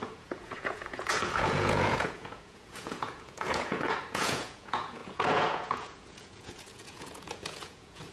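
Plastic cling wrap crinkling and rustling around a glass jar in irregular bursts, with a sharp click about five seconds in.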